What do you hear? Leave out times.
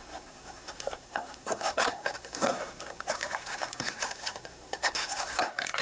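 Handling sounds of a Simpson 461-2 multimeter's circuit board assembly being worked into its case: irregular clicks and light taps with some rubbing.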